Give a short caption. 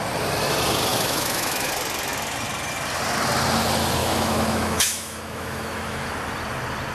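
Road traffic passing on a wet road, with the hiss of tyres.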